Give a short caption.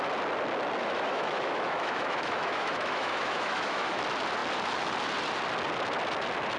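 Steady rushing of wind and water from a speedboat under way, with no clear engine note standing out.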